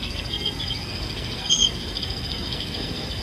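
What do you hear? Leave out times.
Natural bush ambience: many small birds chirping over a steady high-pitched insect drone.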